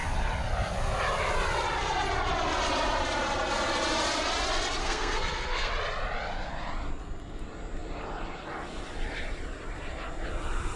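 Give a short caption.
EvoJet 220 turbine of a BVM Renegade radio-controlled model jet, flying two passes overhead. On each pass its whine and rush sweeps down and back up in pitch as it goes by.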